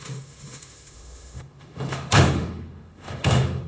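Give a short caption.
Metal baking tray scraping onto the oven rack.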